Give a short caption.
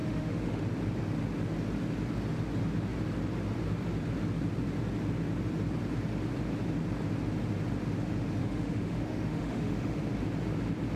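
Avro Shackleton Mk3's Rolls-Royce Griffon V12 piston engines running steadily together on a ground run, their contra-rotating propellers turning: a loud, even, low drone.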